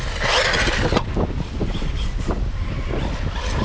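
Wind rumbling on the microphone while the electric Team Corally Asuga XLR 6S RC buggy drives over the grass. There is a louder rushing surge about half a second in and a few short clicks.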